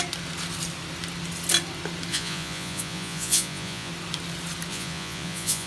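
Soaked green chickpeas being scooped by hand out of a bowl of water and dropped into wet masala in a cooker, giving a few scattered soft squishes and clicks. A steady low hum runs underneath.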